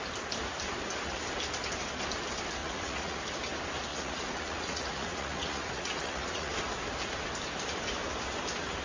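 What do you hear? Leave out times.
Steady heavy rain falling onto wet pavement and plants, with a dense patter of close drops.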